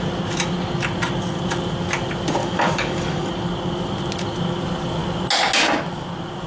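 Small clicks and knocks of hand tools and a plastic automotive fuse box being fitted onto its mount, with two short, louder rattling bursts about five seconds in, over a steady faint hum.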